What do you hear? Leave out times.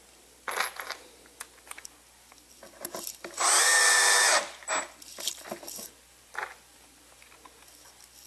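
Cordless driver drill driving self-drilling, self-countersinking screws into the wooden panels of a bat house.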